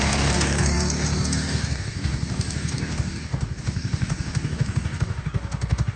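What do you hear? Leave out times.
Small single-cylinder go-kart engine running as the kart pulls away across grass.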